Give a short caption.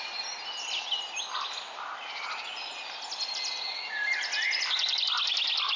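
Several songbirds singing and calling.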